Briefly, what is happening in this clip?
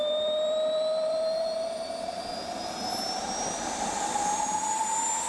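Turbine engine of a CARF Models Mephisto RC jet.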